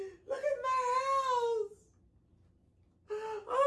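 A woman wailing emotionally: a short cry, then a long drawn-out wail that rises and falls, and a second long wail starting near the end.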